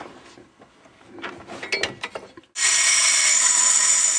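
Soft scattered clicks and rustles of hands working around the belt and pulleys. About two-thirds of the way in, a loud steady hiss starts suddenly.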